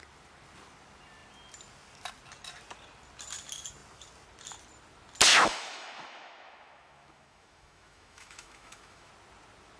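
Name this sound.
rifle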